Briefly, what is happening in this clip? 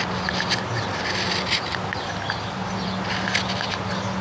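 Morakniv 106 sloyd knife paring green alder wood: short crisp slicing and scraping cuts at an irregular pace, some sharp ticks as shavings come away. A faint steady low hum runs underneath.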